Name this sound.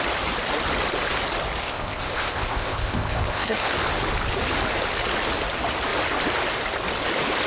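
mud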